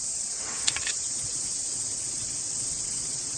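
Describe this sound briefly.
Steady high-pitched insect chorus.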